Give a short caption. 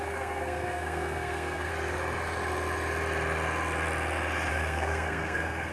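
Diesel engine of a Hintech sugarcane grab loader running steadily as it works its boom and grab loading cane, its note swelling and easing a few times.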